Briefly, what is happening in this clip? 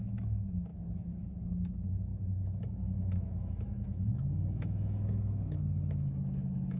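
Full-size Z71 pickup truck in four-wheel drive high, heard from inside the cab while driving slowly over soft beach sand: a steady low engine rumble whose pitch rises and falls.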